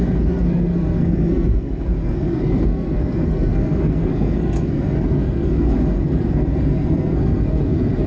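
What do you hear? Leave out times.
Boeing 737-800 taxiing, heard inside the cabin: a steady low rumble from its CFM56-7B engines at taxi power, with a faint low hum.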